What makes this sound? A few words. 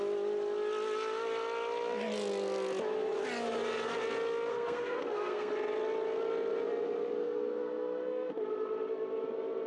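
race car engine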